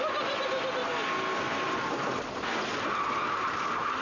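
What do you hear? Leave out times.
Rear-wheel-drive BMW drift car sliding sideways, its engine held at high revs while the tyres skid and scrub on sandy concrete, heard from inside the stripped cabin. The driver is braking with his left foot against the held throttle to control the slide.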